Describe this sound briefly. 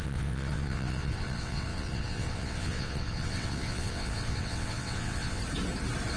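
Double-stack intermodal freight cars rolling past close by: a steady, even rumble of steel wheels on rail joints, heard from inside a car.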